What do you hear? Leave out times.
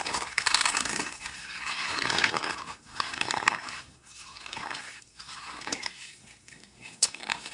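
Dry soap balls crushed and squeezed in the hands, crumbling into foamy soap.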